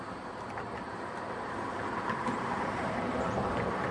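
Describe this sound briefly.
Amtrak passenger train cars rolling past on the rails with a rushing wheel noise and some clickety-clack. The sound eases as the rear of the train draws away.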